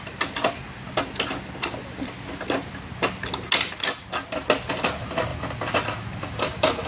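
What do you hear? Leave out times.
German shepherd mouthing and chewing a yellow plastic toy truck.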